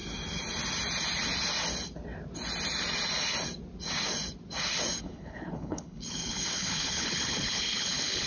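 Breath blown through a plastic drinking straw onto wet acrylic pour paint, five separate puffs of airy hiss, the last and longest starting near the end. The blowing pushes the paint to try to bring up cells.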